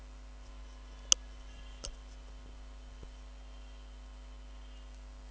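Steady low electrical hum and hiss, with one sharp click about a second in and a fainter click under a second later.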